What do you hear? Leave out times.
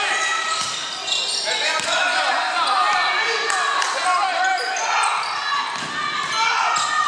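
Sounds of a basketball game echoing in a large gym: a ball dribbling on the hardwood court, shoes on the floor and players' voices calling out.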